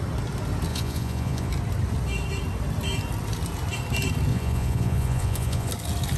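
Jeeva mini electric sugarcane juicer running, its rollers crushing a sugarcane stalk as it is fed in by hand. It makes a steady low mechanical hum with a pulsing beat that grows stronger about four seconds in.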